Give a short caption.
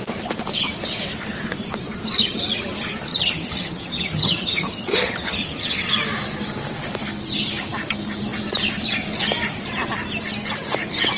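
Rural outdoor ambience.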